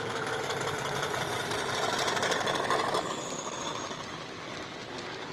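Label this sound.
model train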